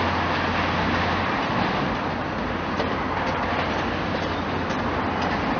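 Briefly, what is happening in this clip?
Komatsu demolition excavator at work: its engine running under load with a continuous grinding and crunching of building material as its attachment tears at the structure. The noise swells louder several times.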